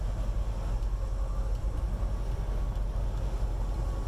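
Steady low rumble of a semi truck's engine and tyres heard from inside the cab while cruising at highway speed.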